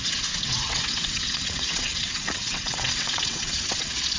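White-winged dove pieces frying in hot oil: a steady sizzle with scattered crackling pops.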